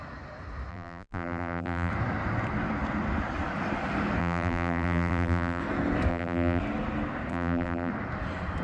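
Outdoor street ambience of road traffic passing, with a brief sharp dropout at an edit about a second in.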